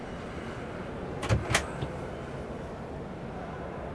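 Two sharp clicks about one and a half seconds in, with a softer click just after, as a motorhome's overhead locker door is unlatched and swung up on its gas strut. Steady low background noise throughout.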